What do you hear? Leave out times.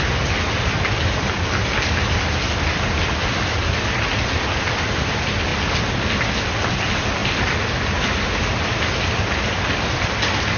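Steady rain falling on tree leaves, an even, unbroken hiss with scattered single drops ticking through it.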